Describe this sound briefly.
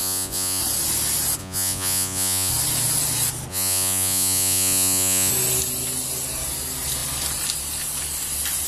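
Aerosol spray paint cans hissing in bursts of varying length, with short breaks between them, as two cans are sprayed at once. A steady low hum runs underneath.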